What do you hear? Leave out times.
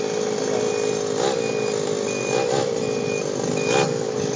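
Motorcycle engine heard from the bike while riding.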